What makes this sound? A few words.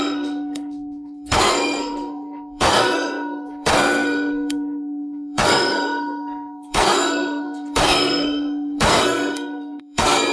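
gunshots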